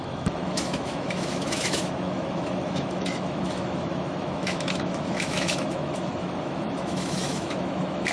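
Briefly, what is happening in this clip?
Steady hum of refrigerated drink coolers.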